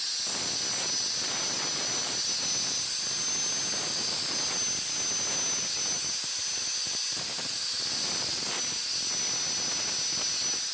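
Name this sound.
angle grinder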